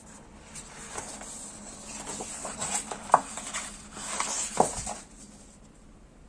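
Pages of a picture book turned by hand: faint paper rustling with a few light taps, the sharpest in the middle.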